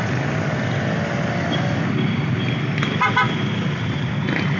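Motorcycles and cars running in slow street traffic, a steady low engine rumble, with short horn toots: one quick toot at the start and a burst of several quick beeps about three seconds in.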